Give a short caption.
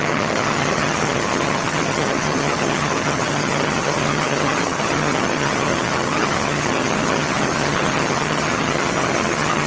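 Torrential monsoon rain pouring onto a concrete yard, with water streaming off roof edges, a loud, steady rushing hiss that never lets up.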